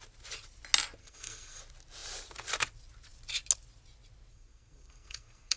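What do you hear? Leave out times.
Scattered clicks, taps and short scrapes of metal and plastic as a laptop's optical drive is pried up with tweezers and slid out of its bay.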